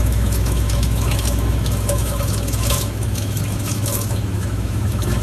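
Kitchen faucet running a steady stream of cold water into a stainless steel sink, splashing over a roasted green chile held in the hands beneath it.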